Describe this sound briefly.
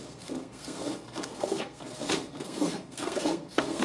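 Plastic dome bubble of a dome CCTV camera, still in its protective film, being handled and fitted back onto the camera's base.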